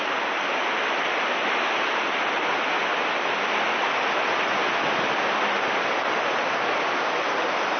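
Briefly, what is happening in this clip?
Fast-flowing river water rushing steadily over shallow riffles.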